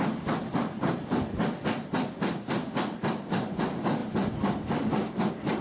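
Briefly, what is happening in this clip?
Steam locomotive working a train, heard from the carriages.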